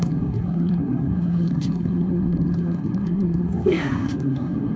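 Mercury outboard motor idling with a steady low hum, with a short sharp sound about four seconds in.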